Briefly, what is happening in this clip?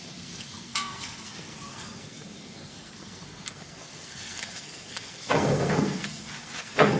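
Truck cab driving slowly over a rough scrapyard road: steady engine and road noise with scattered metallic clanks, one ringing briefly.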